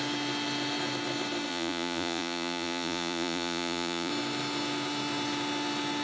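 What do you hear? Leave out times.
Table-mounted router with a bearing-guided pattern bit running at speed and cutting a curved solid-wood cot leg against an MDF template: a steady high motor whine over the rasp of the cut, with dust extraction running.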